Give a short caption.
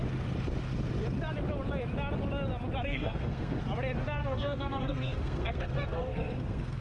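Car engine running steadily, heard from inside the vehicle, under people's voices.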